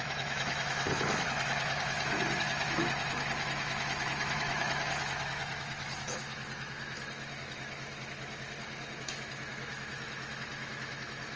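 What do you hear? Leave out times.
Usha Janome MC 450 computerised embroidery machine running, its needle stitching steadily and rapidly through fabric in the hoop.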